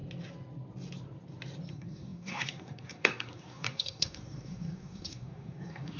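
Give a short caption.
Kitchen knife cutting green capsicum (bell pepper) into pieces on a wooden cutting board: irregular sharp taps of the blade striking the board as it slices through the pepper.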